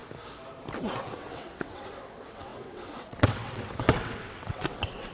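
Basketball being dribbled during a 1v1 game: several sharp bounces, the two loudest a little past the middle, with a few short high squeaks between them.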